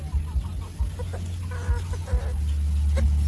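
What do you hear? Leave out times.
Japanese bantam chickens clucking softly in short, scattered notes over a steady low rumble.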